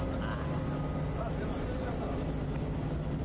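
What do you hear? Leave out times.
Steady low drone of a coach bus's engine and road noise heard from inside the moving bus's cabin.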